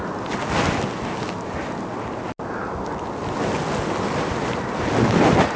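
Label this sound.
wind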